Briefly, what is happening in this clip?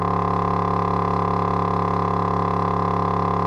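Logitech Z5500 subwoofer driver, out of its enclosure in free air, playing a steady 35 Hz test tone at large cone excursion as a stress test: a constant low drone with strong higher overtones that does not change.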